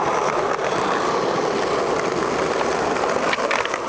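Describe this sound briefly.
Skateboard wheels rolling on concrete, with sharp clacks of boards popping and landing.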